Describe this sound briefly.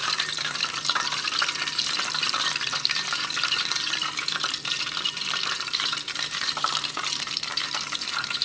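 Hot cooking oil in an electric deep fryer sizzling steadily.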